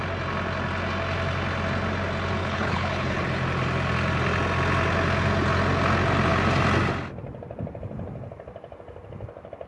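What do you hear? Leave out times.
Farm tractor engine running steadily close by, growing a little louder.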